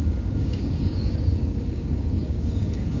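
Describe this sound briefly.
Airbus A320 cabin noise on final approach: a steady, loud low rumble of engines and airflow heard from inside the cabin.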